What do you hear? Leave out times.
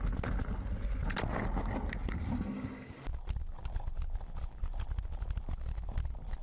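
A mountain bike ridden fast over a rough dirt track, heard from a handlebar-mounted action camera: a constant rattle and rumble of the bike shaking over the ground.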